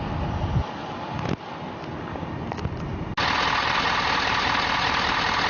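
Ford 6.7-litre Power Stroke turbodiesel V8 idling, cutting in abruptly a little past halfway through. Before it come a few sharp clicks over a quieter background.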